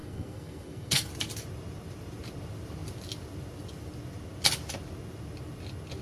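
Sharp clicks and light taps of a hand tool and cable connectors being worked on an opened LCD monitor's circuit boards: a cluster of clicks about a second in and one louder click about four and a half seconds in, over a steady low hum.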